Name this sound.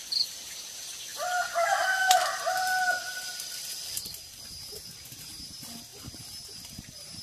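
rooster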